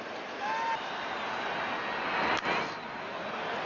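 Steady ballpark crowd noise, with a single sharp smack about two and a half seconds in as a pitch reaches home plate.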